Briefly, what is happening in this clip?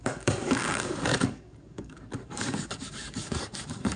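Folding pocket knife slicing through packing tape along the seam of a cardboard box: a few sharp taps.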